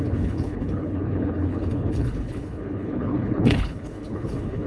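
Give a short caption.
Car cabin road noise while driving on a rough, patched and potholed road: a steady low rumble of tyres and engine, with a few sharp knocks and light rattles as the wheels hit bumps.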